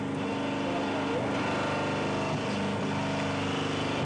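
Home-built plastic injection moulding machine running with a steady, loud hum while plastic pellets are fed in; the tone shifts briefly near the end.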